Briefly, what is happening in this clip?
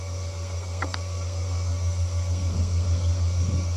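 Wind buffeting the camcorder microphone, a low rumble that swells and eases, over a steady faint hum, with a few soft thuds.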